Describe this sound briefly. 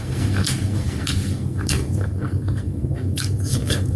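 Close-miked eating: chewing and biting into lettuce-wrapped momo dumplings, with irregular crisp crunches of the fresh lettuce leaf throughout. A steady low hum runs underneath.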